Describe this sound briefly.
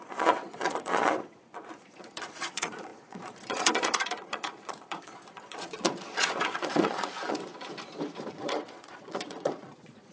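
Bundles of insulated electrical wires being pulled by hand through a plastic power pedestal, scraping and rustling against the housing in irregular bouts with short pauses between them.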